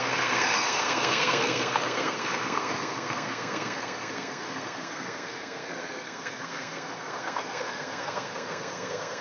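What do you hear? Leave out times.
Electric model trains running on a model railway layout.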